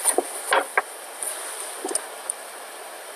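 A handful of scattered, separate clicks from a computer keyboard and mouse, the sharpest about half a second in, over a faint steady high hiss.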